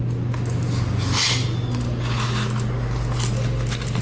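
Hands handling a tooled leather knife sheath with the knife in it: soft rustles and small clicks, with one short scrape about one and a half seconds in. A steady low hum runs underneath.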